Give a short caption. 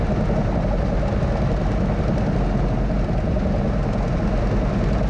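Cat D6T LGP bulldozer's six-cylinder diesel engine running steadily under load while the machine pushes dirt with its blade, heard from inside the cab.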